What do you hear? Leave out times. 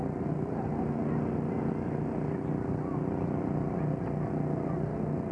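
A steady engine drone at a constant pitch, like an idling tractor or other engine, with faint crowd chatter underneath.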